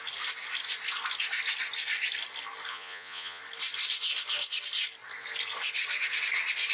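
Wet waterproof sandpaper scrubbing a dental stone model in rapid back-and-forth strokes, in spurts with short pauses, under a running tap. A single sharp knock near the end.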